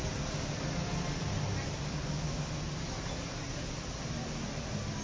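Lamborghini Huracán's V10 engine running at low revs as the car pulls away slowly, a steady low engine note with no revving.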